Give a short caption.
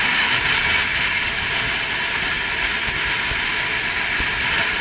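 390cc kart engine running at speed, heard from on board together with chassis rattle and rushing air.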